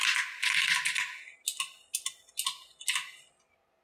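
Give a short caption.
Fast typing on a Corsair Strafe RGB mechanical keyboard with clicky Cherry MX Blue switches.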